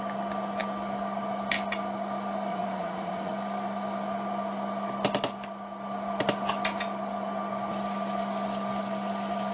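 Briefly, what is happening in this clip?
A steady electric hum from a running kitchen appliance, with several constant tones.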